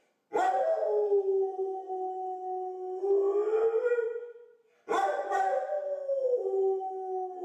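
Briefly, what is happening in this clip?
Rhodesian Ridgeback howling.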